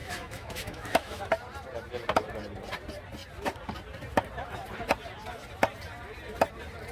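A large cleaver chopping through tuna flesh into a wooden chopping block: about ten sharp chops, roughly one every three-quarters of a second.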